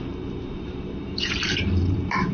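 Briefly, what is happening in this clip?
A spoon stirring semolina and curd batter in a bowl, with irregular clinks and scrapes of the spoon against the bowl.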